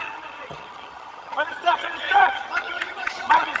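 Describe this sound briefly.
Indistinct men's voices talking and calling out across a football pitch.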